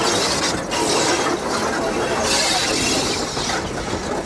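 Steam locomotive running: a dense mechanical clatter and rattling, with bursts of steam hiss that come and go, one about two and a half seconds in.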